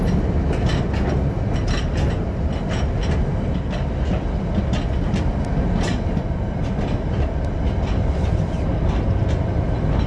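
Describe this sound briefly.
Empty container flat wagons of a freight train rolling past close by, with a steady heavy rumble and the clatter of wheels over rail joints.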